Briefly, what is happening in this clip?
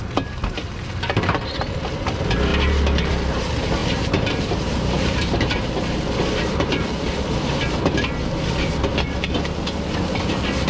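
Egg fried rice sizzling in two iron woks over high gas flames, with metal wok ladles scraping and clanking against the pans over and over as the rice is tossed.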